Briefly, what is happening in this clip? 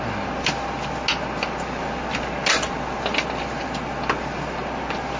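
A few sharp clicks and knocks over a steady low hum.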